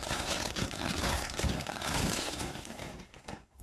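Clear plastic protective bag crinkling and rustling as a laptop is pulled out of it, dying away about three seconds in.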